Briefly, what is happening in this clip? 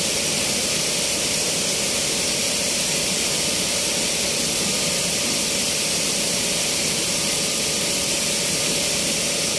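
Small flour mill's machinery running: electric motors driving belt-driven roller mills and cyclone blowers make a loud, steady hum with a strong hiss.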